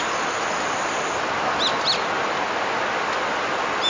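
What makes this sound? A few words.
bird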